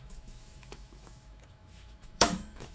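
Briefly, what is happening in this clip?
Sealed Bowman Chrome trading-card boxes being opened by hand: cellophane shrink wrap torn and crinkled, with scattered clicks and rustles of the cardboard being handled.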